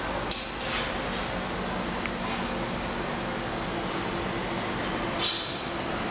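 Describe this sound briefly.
Amada HFE 1303 hydraulic CNC press brake powered up and running.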